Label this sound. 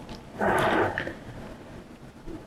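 sniffing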